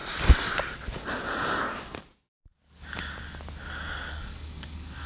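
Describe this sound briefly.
A person sniffing and breathing right at the microphone, in loud, noisy puffs.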